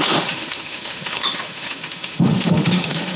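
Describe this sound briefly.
Hail and rain pattering outside, many scattered light ticks.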